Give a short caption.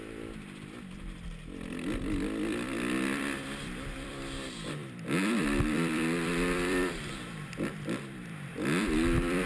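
Motocross bike engine revving hard up and down as the rider works the throttle and gears, its pitch climbing and dropping again and again, with several sudden throttle chops.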